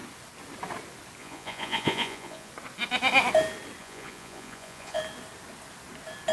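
Goats bleating faintly: short, wavering bleats, the clearest about three seconds in, with a faint knock a little before it.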